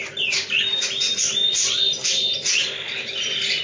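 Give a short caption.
Many small birds chirping and twittering densely and without pause, over a faint steady hum.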